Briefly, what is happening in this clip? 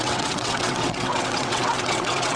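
Bulldozer's diesel engine running steadily, with a rapid clatter over its steady hum.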